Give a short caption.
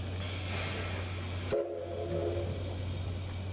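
C11 steam locomotive hissing steam steadily.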